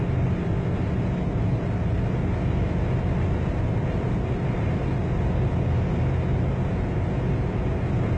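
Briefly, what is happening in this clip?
Ford Mondeo's 2.4-litre engine running hard at about 5,000–5,500 rpm near top speed, heard from inside the cabin. The engine note holds steady and creeps up slowly as the car gains speed past 200 km/h, under loud wind and road noise.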